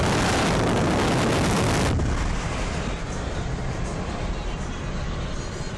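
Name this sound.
car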